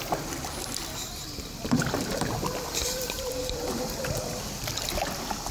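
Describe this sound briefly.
Kayak paddles dipping and dripping, with water lapping against a plastic kayak's hull and scattered small splashes.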